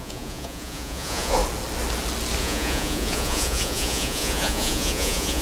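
Congregation leafing through their Bibles: a rustling hiss of many thin pages turning, with light flicks, growing louder over the first couple of seconds.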